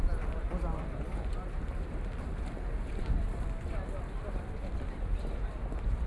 Footsteps, Very large number of tourists to and from after, Binaural recording, Zoom H6+ Soundman OKM II